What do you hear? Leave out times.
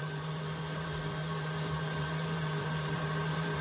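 Electric stand mixer running steadily at speed, its beater churning cake batter in a stainless steel bowl: a constant motor hum and whine that grows slightly louder over the stretch.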